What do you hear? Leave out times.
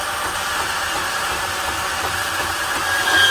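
Ridgid R8604 18V compact cordless band saw running steadily under load as its blade cuts through 1x2 metal tubing with a 1/8-inch wall.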